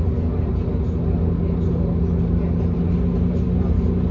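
Scania OmniCity double-decker's nine-litre five-cylinder diesel engine running steadily at idle, a low rumble with a steady hum, heard from inside the passenger saloon.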